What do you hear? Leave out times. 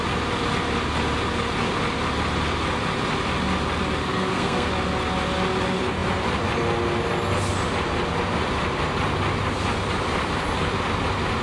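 XCMG XLS803 asphalt distributor truck running steadily.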